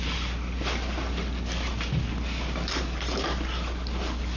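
Eating sounds of a person biting and chewing fried chicken: a few short smacks and crunches near the start and around three seconds in, with a soft thump about two seconds in, over a low steady hum.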